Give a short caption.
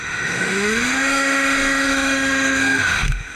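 Arctic Cat EXT 580 EFI snowmobile's two-stroke twin engine revving up and holding at high revs.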